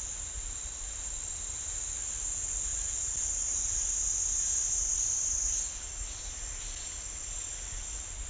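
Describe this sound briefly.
Cicadas singing in a dense, unbroken chorus: a loud, high, steady buzz.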